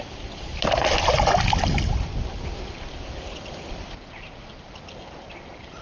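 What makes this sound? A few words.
fish splash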